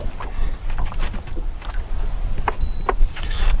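Steady low rumble of wind buffeting the microphone on an open boat deck, with a few small clicks and knocks during fish handling.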